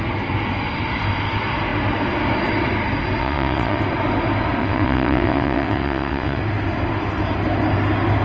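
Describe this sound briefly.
Engines of a large Airbus aircraft flying a display pass.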